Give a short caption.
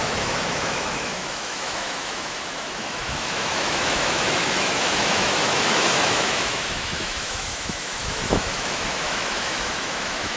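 Surf washing in and draining off a beach, a steady rush of breaking waves.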